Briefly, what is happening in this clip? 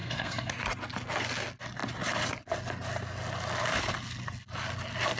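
Cardboard box and bubble-wrap packaging handled and unpacked by hand.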